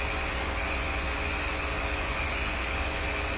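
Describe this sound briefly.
Steady electrical hum and hiss from a nest-box camera's microphone.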